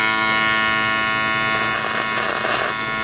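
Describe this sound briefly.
MIG welding arc on aluminum pipe, run from a Lincoln Electric Power MIG 255C with a spool gun on 100% argon: a steady, even buzz that starts abruptly as the arc strikes and holds through the weld.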